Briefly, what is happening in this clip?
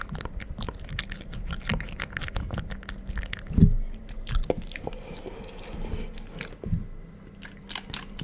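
Close-up ASMR mouth sounds into a microphone: a dense, irregular run of clicks and smacks. A few louder low thumps stand out among them.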